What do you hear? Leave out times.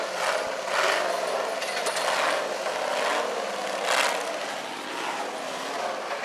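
Rock bouncer buggy's engine running hard at high revs as it climbs a rocky hill, with frequent knocks and clatter as the chassis and tyres bounce on the rocks.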